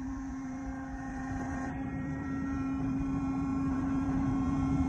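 Steady machinery hum on one low pitch, growing gradually louder.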